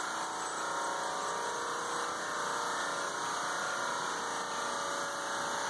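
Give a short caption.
Large 100-ton commercial air-conditioning plant (air handler and compressors) running: a loud, steady mechanical drone with several held tones.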